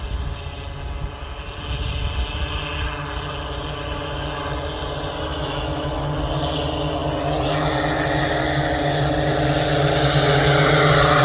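Multirotor agricultural spraying drone's propellers and motors humming with a steady pitch, growing gradually louder as it flies in low over the field, loudest near the end.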